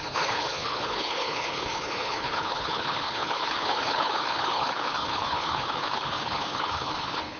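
FM radio static: the steady hiss of a smartphone's FM tuner between stations while it is tuned across empty frequencies. It dips briefly near the end.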